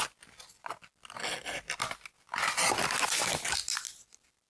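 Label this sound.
box and wrapper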